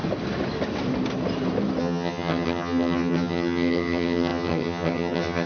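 Passenger railroad coaches rolling past at close range, their wheels clicking over the rail joints under a steady rumble. A faint high squeal comes in about halfway through.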